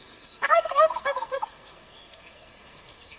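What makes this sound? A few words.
wild turkey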